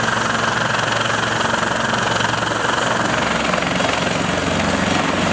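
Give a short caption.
Helicopter running on deck with its rotor turning: a steady rush of rotor and turbine noise with a constant low tone.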